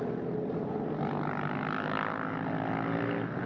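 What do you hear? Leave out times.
A pack of KTM 690 Duke race motorcycles, single-cylinder four-strokes, running hard at racing speed. The engine notes rise and fall through gear changes and as the bikes pass.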